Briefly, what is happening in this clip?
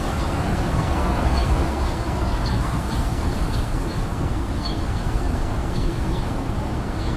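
Sparrows chirping.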